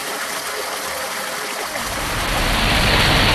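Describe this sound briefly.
Heavy rain and runoff water rushing into a street storm drain, a steady loud hiss that changes abruptly at cuts between shots. Later, rain falling on puddles.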